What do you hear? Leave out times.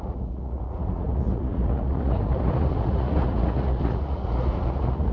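Wind buffeting the action camera's microphone during a paraglider flight: a loud, steady low rumble that rises and falls a little.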